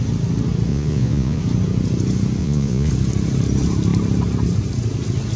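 A steady low motor rumble, easing off slightly about four and a half seconds in.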